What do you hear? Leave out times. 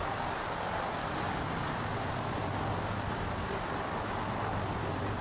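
Steady outdoor city traffic noise.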